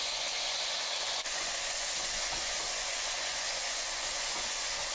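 Chopped tomatoes sizzling in hot oil with frying onions in an aluminium pressure cooker, stirred with a wooden spatula; a steady hiss, a little louder for the first second and a half.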